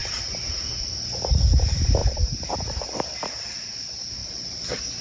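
Steady high-pitched chorus of insects, like crickets, carrying on throughout. About a second in comes a flurry of low thumps and knocks lasting a second or so, louder than the insects.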